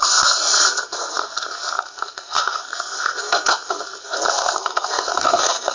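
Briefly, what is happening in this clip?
Plastic courier mailer bag crinkling and rustling as hands work at opening it.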